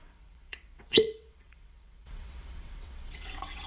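A single sharp water-drop plink with a short ring, a little after a second in, followed from about halfway by a steady low hiss.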